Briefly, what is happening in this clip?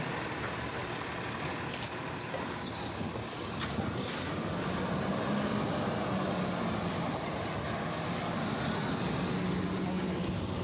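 Automated side-loader garbage truck running at the curb, its hydraulic arm lifting and emptying a trash cart, with a few brief knocks from the arm and cart.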